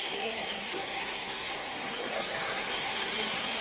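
Food processor motor running steadily, blending a thick kale-and-white-bean pesto.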